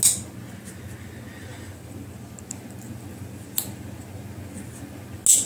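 Three sharp clicks over a quiet room: the single blade of an old Craftsman slip-joint pocket knife snapping on its backspring as it is worked, its pivot freshly oiled. The first and last clicks are loud; the one near the middle is weaker.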